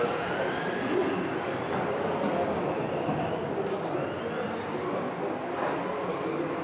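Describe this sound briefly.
Several radio-controlled racing cars running laps together, their electric motors whining in pitches that rise and fall over and over as the cars accelerate and brake.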